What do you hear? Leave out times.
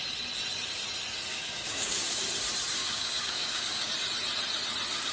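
Automatic multi-spindle drilling and tapping machine running, with steady machining noise, a hiss and a high whine.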